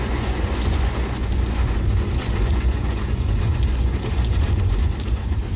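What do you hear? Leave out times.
Heavy rain drumming on a car's roof and windshield, heard from inside the cabin as a dense, steady patter of drops, over a steady low rumble of the car driving.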